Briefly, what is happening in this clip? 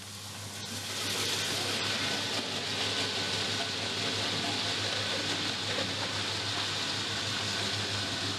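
Peanut-shelling machine driven by an electric motor, running steadily.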